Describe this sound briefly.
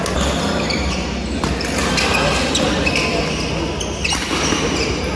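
Badminton doubles rally in a large hall: several sharp racket hits on the shuttlecock, with shoes squeaking briefly on the court floor and voices in the background.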